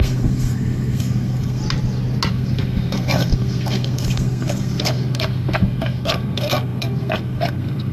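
Metal spoon clicking and scraping against a clay mortar and a ceramic dish while scooping thick chili paste, a few sharp clicks a second, busiest in the second half.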